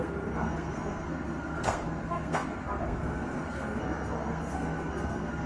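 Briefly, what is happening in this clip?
Running noise inside a Joetsu Shinkansen passenger car at speed: a steady rumble and hum.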